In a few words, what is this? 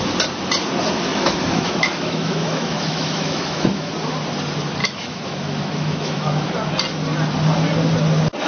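wok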